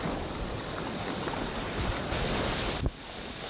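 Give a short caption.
Sea water rushing and splashing against a paddled waveski, with wind buffeting the microphone.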